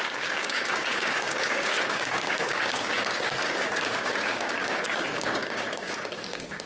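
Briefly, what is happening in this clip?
Audience applauding.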